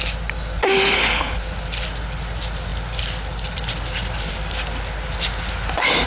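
A dog barking twice in the snow, once about half a second in and once near the end.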